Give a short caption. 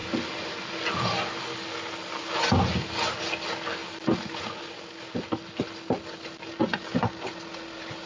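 Wooden spatula stirring grated carrot halwa in a steel pot: irregular knocks and scrapes of wood against the metal, over a faint steady hum.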